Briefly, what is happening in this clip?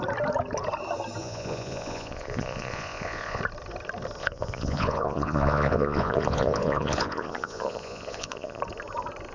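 Scuba diver breathing through a regulator underwater.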